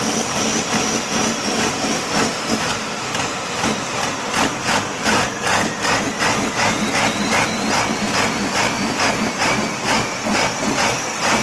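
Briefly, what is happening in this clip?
Diesel engines of modified pulling tractors idling and running at low revs, a steady rapid pulsing with a thin high whine above it that wavers in pitch.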